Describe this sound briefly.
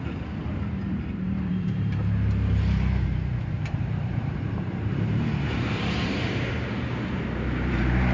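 Toyota 4K inline-four engine, fed by a motorcycle carburetor, running under load while the vehicle is driven at speed, heard from inside the cabin along with road and wind noise.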